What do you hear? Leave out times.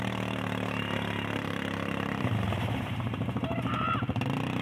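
Quad bike (ATV) engine revving up and down under load as the machine churns through deep mud, its pitch rising and falling with the throttle.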